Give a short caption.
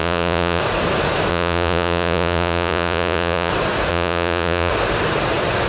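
Steady rushing noise of ocean surf breaking along the shore, even in level throughout.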